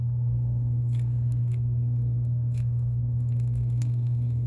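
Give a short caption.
Hands stretching, folding and squishing a somewhat overactivated gray slime jam-packed with foam beads, bingzu beads and glitter, giving many small clicks and crackles. A loud steady low hum runs underneath.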